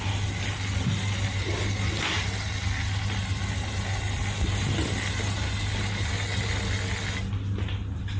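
LEGO WeDo 2.0 robot's small electric motor running steadily, with one sharp click about two seconds in.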